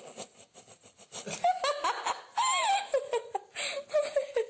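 A man and a woman laughing together, in quick repeated pulses, with a high rising-and-falling squeal of laughter near the middle.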